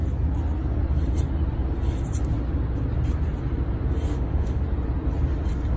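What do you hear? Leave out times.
A chef's knife paring the skin off a ginger root: short, irregular scraping strokes of the blade against the root. A steady low rumble runs underneath.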